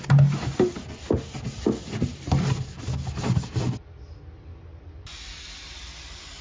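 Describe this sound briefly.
Quick, irregular scrubbing strokes on a soapy stainless steel sink, with a few louder knocks.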